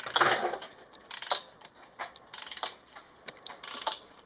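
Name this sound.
ratchet wrench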